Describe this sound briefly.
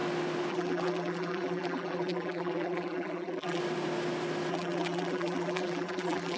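Wide-belt sander running: a steady hum with a clear mid-pitched tone and a lower one over a strong hiss.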